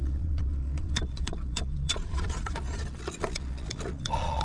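Sharp clicks and taps of a metal hand tool working layers of shale apart, with a short rasp near the end, over a steady low engine hum.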